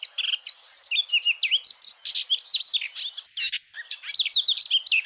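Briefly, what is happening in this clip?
Eurasian blackcap singing: fast, continuous, varied warbling.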